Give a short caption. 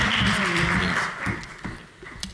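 An audience applauding.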